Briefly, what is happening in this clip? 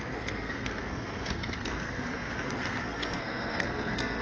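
Toy electric train rolling past on its track.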